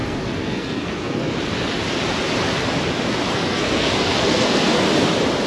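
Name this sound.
ocean surf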